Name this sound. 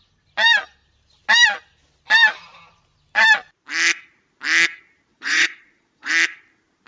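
duck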